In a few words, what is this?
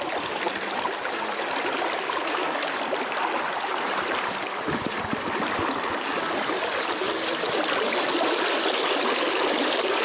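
stream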